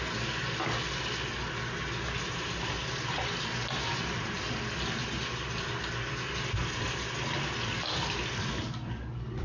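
A tap running into a sink in an even stream, with a few light clicks and knocks. The water shuts off sharply about a second before the end.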